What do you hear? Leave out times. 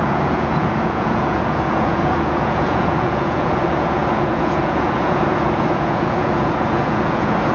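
Steady in-flight cabin noise of a Boeing 737-800: engine and airflow noise with a low, even hum.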